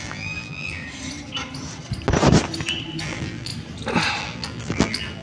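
A child's footsteps on hollow playground slide steps: one loud, deep thump about two seconds in, then two lighter knocks.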